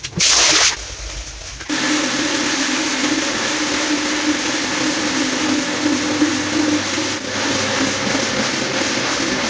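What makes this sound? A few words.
floor scrubber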